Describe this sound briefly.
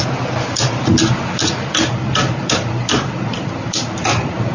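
A series of sharp metallic clicks and taps at uneven intervals, about ten in all, from metal tools and parts being worked during a CV joint repair, over a steady low hum.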